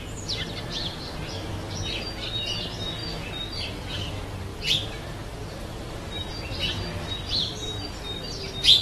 Sound effects > Animals
Subject : RAW ms recording next to a bird feeder. Date YMD : 2025 04 18 around 10 o clock. Location : Gergueil France. Hardware : Zoom H2n MS raw Weather : Processing : Trimmed and Normalized in Audacity. (To be processed into regular stereo) Notes : Facing west.